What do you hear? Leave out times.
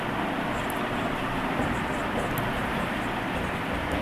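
Steady background noise: an even hiss with a low rumble underneath, no distinct events.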